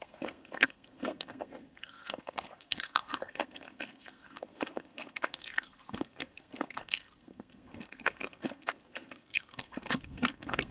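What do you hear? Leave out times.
Close-miked chewing of soft candy: wet, sticky mouth clicks and small crunches, coming irregularly.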